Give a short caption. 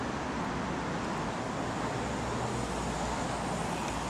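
City street traffic noise.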